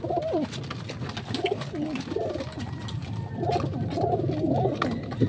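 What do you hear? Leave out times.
Racing pigeons cooing repeatedly.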